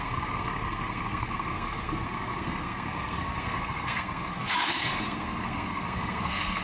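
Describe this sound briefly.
Dump truck running steadily with its bed raised, tipping a load of mulch, with a steady whine over the engine.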